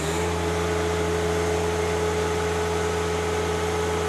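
John Deere 1025R's three-cylinder diesel engine running steadily under hydraulic flow-test load, a steady drone with a clear whine above it. The pitch climbs briefly at the start, then holds.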